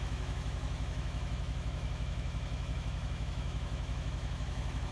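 Mercedes-Benz G550's V8 engine idling steadily, a low, even rumble with a fine regular pulse.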